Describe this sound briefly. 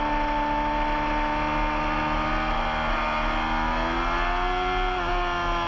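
Race motorcycle engine running hard on track, its pitch sinking and climbing slowly with the throttle and holding steady through long stretches, with wind rushing past the bike.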